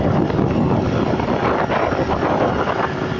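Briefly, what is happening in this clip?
Motorboat's outboard engine running steadily at speed, with wind rushing over the microphone.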